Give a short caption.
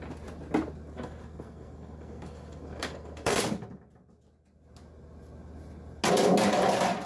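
Scattered clicks and knocks of plastic parts as a dehumidifier's casing is worked loose.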